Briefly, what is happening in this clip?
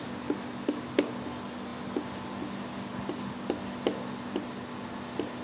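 Marker pen writing on a whiteboard: irregular light taps and faint high scratches as the strokes are drawn, over a steady low room hum.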